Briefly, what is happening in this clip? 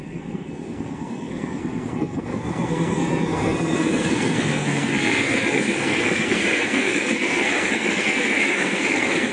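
KAI CC 206 diesel-electric locomotive and its passenger coaches passing close at speed.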